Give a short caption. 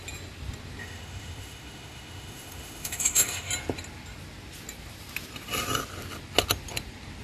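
Scattered light metallic clinks and small scrapes as steel rivet pins are pushed through the slots of a polished steel pickaxe head and a steel fixing plate is slid onto them. The first two clinks ring briefly.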